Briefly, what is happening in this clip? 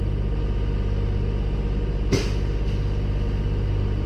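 An engine runs steadily at idle throughout.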